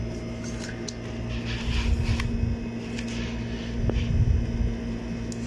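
Light clicks and rustles of plastic ID cards and a card wallet being handled while rummaging through a drawer, over a steady mechanical hum.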